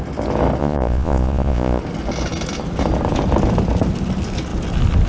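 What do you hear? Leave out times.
Riblet center-pole double chairlift passing through a tower: the haul rope and the chair's fixed grip run over the tower's sheave wheels with a rumbling clatter.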